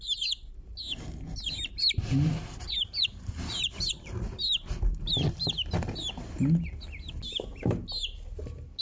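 Young chicks peeping: many short, high, falling peeps, often overlapping, with a few soft knocks and rustles of handling.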